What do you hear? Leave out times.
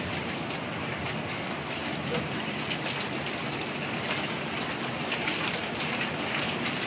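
Rain falling, with scattered sharp drop hits, growing steadily heavier over the stretch.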